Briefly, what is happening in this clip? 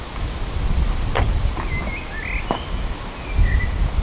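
Outdoor ambience: an uneven low rumble of wind buffeting the microphone, with a few short bird chirps and two sharp clicks.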